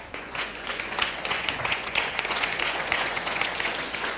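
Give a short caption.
Audience applauding.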